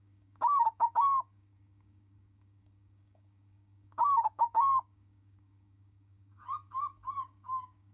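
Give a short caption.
Silver-coloured zebra dove (perkutut) cooing.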